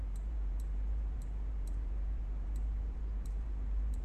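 Computer mouse button clicking, faint sharp clicks about twice a second, as components are selected and dragged in a circuit simulation program, over a steady low hum.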